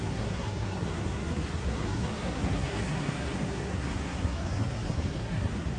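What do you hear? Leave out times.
Steady city street traffic: engines of passing vehicles.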